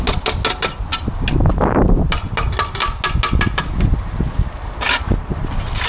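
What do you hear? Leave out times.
Bricklayer's trowel tapping and scraping on brick and mortar as pieces are bedded in.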